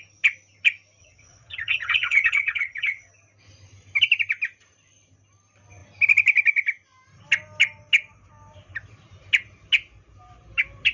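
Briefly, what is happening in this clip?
Yellow-vented bulbul (trucukan) calling.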